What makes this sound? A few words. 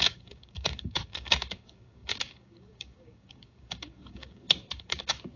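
twisty puzzle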